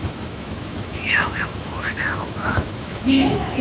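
A woman whispering faintly close to the microphone over near silence, with a short low murmur of voice near the end.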